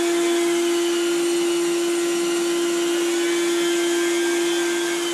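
Rotary hot-water carpet-extraction tool running as it is pushed over carpet, its spinning head and vacuum suction through the hose giving a steady, even hum with one strong constant tone.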